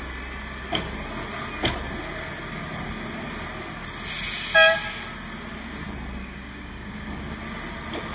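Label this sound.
road-rail excavator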